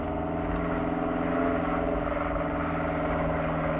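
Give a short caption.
Kia Sportage engine running at low, steady revs while the vehicle creeps along a snowy dirt track, heard from inside the cabin; the engine note rises and falls only a little.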